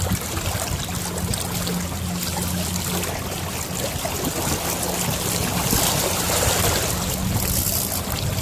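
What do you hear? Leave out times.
A small sailboat under way: water washing and wind buffeting the microphone.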